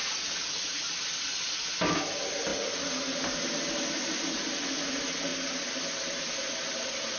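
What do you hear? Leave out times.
Water pouring steadily from a hose or tap into a wringer washer's tub full of clothes, filling it with rinse water.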